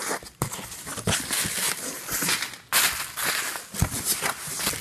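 Plastic bubble wrap and cardboard packaging rustling and crinkling as hands handle them, with scattered sharp clicks and a brief break about three seconds in.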